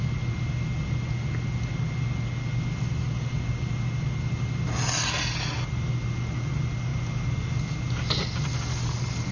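A felt-tip marker is drawn along a plastic ruler across paper in one stroke lasting about a second, midway through. Two brief, fainter scrapes come near the end as the ruler is shifted. A steady low hum runs under it all.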